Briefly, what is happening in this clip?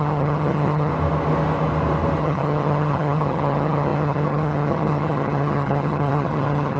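Steady hum of a standing KVB B100S Stadtbahn car (1977 build, 750 V DC), its onboard electrical equipment running with several even tones.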